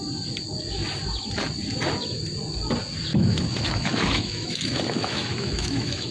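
Steady high-pitched drone of insects, with scattered soft knocks and one much louder low thump a little past halfway.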